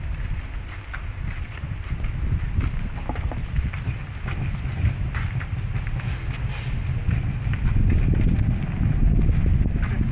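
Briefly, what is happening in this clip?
Motorcycle engines running and moving off in a crowded parking lot, with people talking indistinctly around them.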